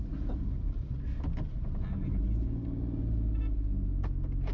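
Car engine and road rumble heard from inside the cabin while driving, steady, with a few short clicks.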